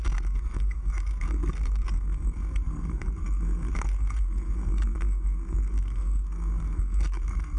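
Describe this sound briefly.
Mountain bike ride on a dirt trail: heavy wind rumble on the camera's microphone, with tyre noise and frequent clattering rattles from the bike over the bumps.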